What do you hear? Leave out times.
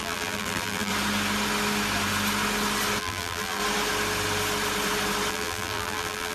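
Front-loader tractor's engine running at a steady speed as the tractor backs slowly away.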